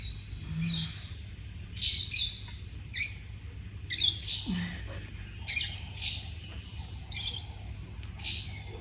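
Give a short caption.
Birds chirping, many short high calls in irregular succession, over a low steady hum.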